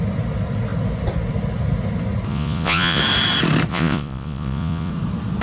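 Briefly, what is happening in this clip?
Electric food chopper's motor whining up and running in two pulses, chopping cooked rice and garlic in its glass bowl.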